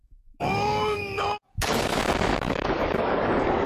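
A voice shouts for about a second, then a large explosion goes off with a sudden loud blast, and its rumbling noise runs on for nearly three seconds before fading.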